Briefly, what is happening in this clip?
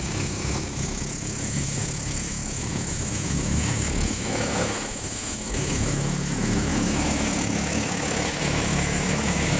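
Pressure washer running steadily: the drone of its motor and pump under the continuous hiss of the high-pressure water jet spraying onto a tractor's engine and metal bodywork.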